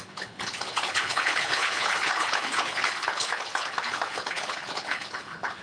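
Audience applauding: a few scattered claps at first, swelling to full applause, then dying away near the end.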